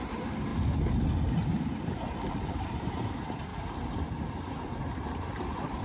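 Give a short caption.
Wind rumbling on the microphone over the running engine noise of a boat moving across open water.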